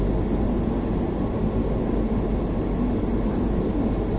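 Steady running noise of a moving Vande Bharat electric train, heard from inside the carriage: an even low rumble with no distinct knocks or changes.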